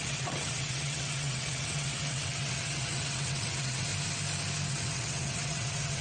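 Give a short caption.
Onion, tomato and spice paste sizzling as it fries in oil in a nonstick pan while it is stirred with a wooden spatula.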